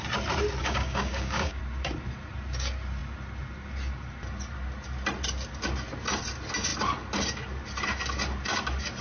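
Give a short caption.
Fried rice sizzling in a nonstick frying pan as it is stirred with a spatula.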